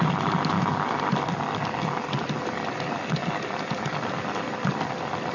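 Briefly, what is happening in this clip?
G-scale model train running along its track, heard from on board: a steady motor-and-wheel running noise with a low hum that swells and eases, and occasional sharp clicks.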